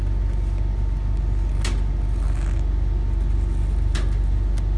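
Steady low hum in the room, with three faint ticks as a pen traces around a wooden template laid on leather.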